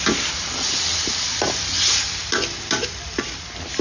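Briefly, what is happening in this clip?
Metal spatula scraping and clinking against a steel wok as diced vegetables are stirred and tossed, with oil sizzling underneath.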